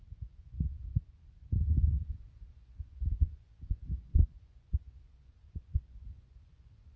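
Low, irregular rumbling in gusts with several short, sharp thumps, typical of wind buffeting the microphone.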